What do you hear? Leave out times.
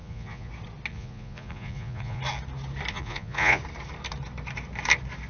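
Bursts of clinking, rattling and scraping from hands pulling and handling a salt spreader's wiring harness against a truck's steel frame.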